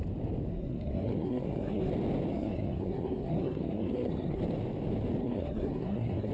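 Steady, muffled rumble of a car driving slowly, picked up by a camera mounted on the outside of the car: wind buffeting and road noise on the microphone, with little above the low end.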